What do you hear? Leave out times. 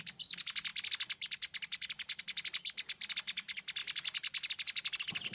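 Fledgling Bronze Mannikin giving a rapid, continuous string of high-pitched begging chirps with its beak gaping wide.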